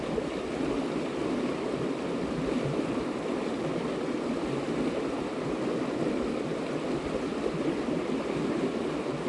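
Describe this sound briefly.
A river flowing: a steady, unbroken rush of water.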